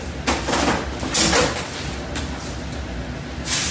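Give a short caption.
Off-camera kitchen handling sounds.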